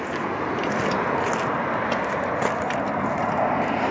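Steady outdoor background noise, with a few light clicks and scrapes as a key works the trunk lock of a 1958 Lincoln.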